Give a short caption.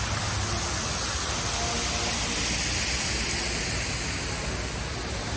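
Steady rush of water falling down an artificial rock waterfall into a pond.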